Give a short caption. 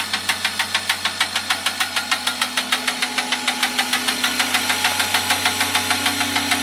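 12-volt electric column hoist, an old Molnar car hoist, running under power as it lifts.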